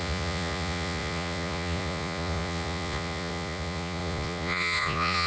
I was sitting on the river bank, near a culturally significant cave in North Fremantle. The cove is called Rocky Cove, and the cave is Wagyl Cave (Rainbow serpent). A cormorant surfaced next to me, then took off and flew away, and three Australian Ravens flew up and perched above me, talking to themselves.
23 October, 13:30